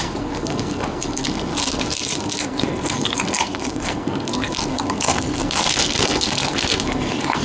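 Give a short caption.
Close-up eating sounds: bites and chewing of nasi ambeng in irregular short bursts, over a faint steady hum.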